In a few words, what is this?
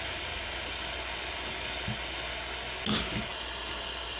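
soldering tool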